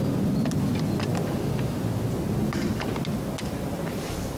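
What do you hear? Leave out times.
Ruger 10/22 rifle being handled during a magazine change: a series of short, sharp plastic-and-metal clicks as the magazine is swapped.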